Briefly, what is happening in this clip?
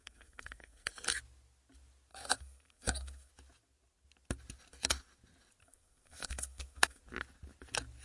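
Mountain bike ridden over a rough forest trail, heard through the action camera's own microphone: a dense run of irregular rattling knocks and scrapes from the bike jolting over bumps, with low rumbling underneath and a few brief lulls.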